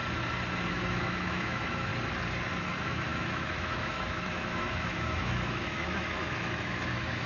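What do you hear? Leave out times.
Meat bowl cutter running steadily, its motor and high-speed chopping blades whirring as they chop meat into filling in the stainless-steel bowl.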